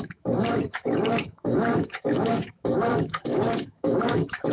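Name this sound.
washing machine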